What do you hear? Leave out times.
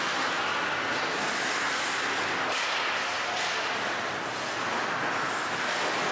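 Steady, loud hiss and rumble of an indoor ice rink during hockey play, with skates carving the ice.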